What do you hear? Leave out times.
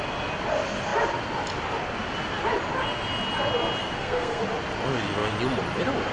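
Distant city ambience: a steady background hum with faint voices.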